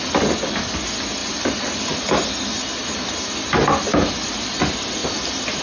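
Clear plastic steamer baskets being hand-washed in a sink of soapy water: irregular knocks and scrapes of the plastic being handled and wiped, over a steady background hiss.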